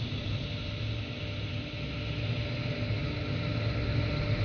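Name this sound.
hammer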